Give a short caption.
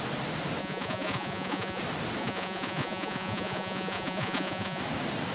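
Floodwater rushing through rapids: a steady roar of whitewater, even in level throughout. The river is over its banks and running among the trees.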